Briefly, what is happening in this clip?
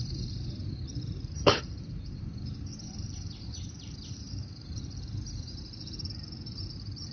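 Insects chirping steadily in a high, rapid trill over a low rumble.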